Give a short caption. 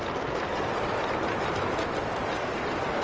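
LGB G-scale model train rolling along the track, a steady running noise with faint light clicks.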